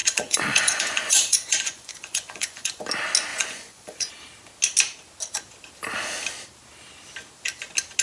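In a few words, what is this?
ratchet wrench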